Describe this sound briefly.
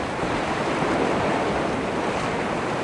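Surf at an ocean inlet: waves breaking and washing in a steady rush that swells and eases, with some wind.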